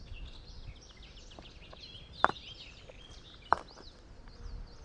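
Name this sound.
chopping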